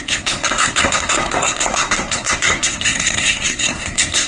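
A metal fork whisking a raw egg in a ceramic bowl: fast, even clicking of the tines against the bowl, several strokes a second, with a wet slapping of the egg.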